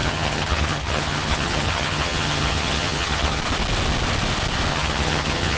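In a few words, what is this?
firecrackers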